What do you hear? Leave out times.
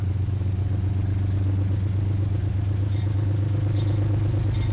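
Metro-North GE Genesis P32AC-DM diesel locomotive pulling slowly into the platform, its diesel engine running loud and steady with a low drone.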